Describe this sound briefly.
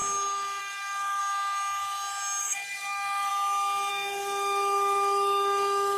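A CNC router's high-speed spindle cuts a wood board with a steady high-pitched whine over a hiss of cutting.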